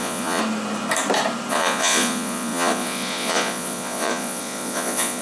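Scattered small clicks and ticks of a driver turning the retention screws on a Threadripper TR4 CPU socket, the sharpest about two seconds in.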